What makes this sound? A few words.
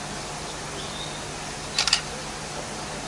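clicks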